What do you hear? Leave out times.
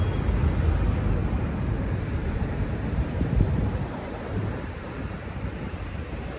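City street traffic.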